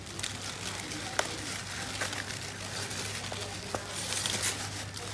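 Thin plastic bag crinkling and rustling as hands pull it off a whole raw chicken, in irregular crackles that get busier about four seconds in.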